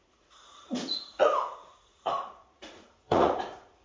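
A man's short wordless vocal sounds, several in a row, the loudest and sharpest about three seconds in.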